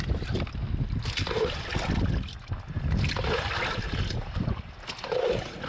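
Wind buffeting the microphone with a steady low rumble, and a splash of water about every two seconds as oars are pulled through choppy water in a small rowboat.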